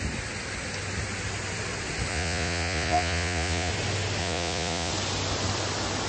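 Steady rushing of water pouring over a small dam spillway on a creek, growing slightly louder.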